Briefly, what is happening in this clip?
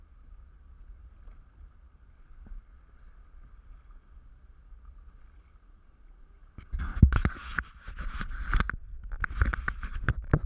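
Hobie Outback kayak moving across calm water: a steady low rumble of water along the hull.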